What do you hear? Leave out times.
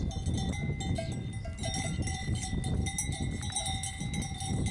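Bells on Camargue cattle ringing and clanking steadily as the herd walks, over a low rumble.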